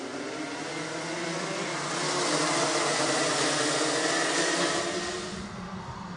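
A pack of two-stroke racing karts accelerating, many engines running together at high revs. The sound swells about two seconds in as the pack passes close, then fades away after about five seconds.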